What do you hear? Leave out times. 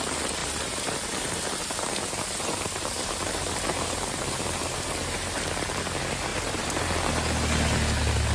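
Heavy rain pouring steadily onto pavement, cars and flooded ground in a dense, continuous hiss.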